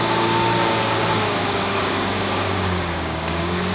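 The engine of a heavily loaded Mitsubishi L300 pickup running steadily under load as the truck labours, nearly stalled in place, on a loose dirt climb.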